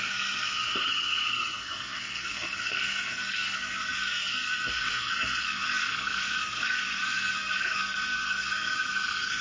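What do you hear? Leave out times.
Steam wand of a De'Longhi Caffè Parma espresso machine hissing steadily in a stainless steel pitcher as it heats and froths milk.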